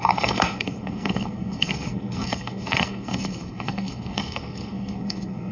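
A couple of sharp knocks near the start, then, about two and a half seconds in, a louder click followed by a run of small plastic clicks and scrapes as the blade base of a personal blender is screwed onto its plastic cup.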